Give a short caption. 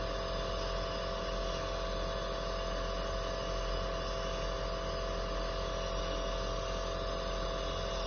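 Compressor nebulizer running, its small pump giving a steady buzzing hum while it turns a soda solution into mist.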